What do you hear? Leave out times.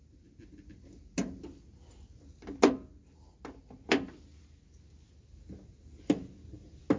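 A few sharp clicks and knocks.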